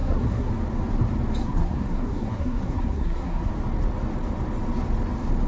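Steady road and engine noise of a car driving along a highway, heard from inside the cabin: a low, even rumble.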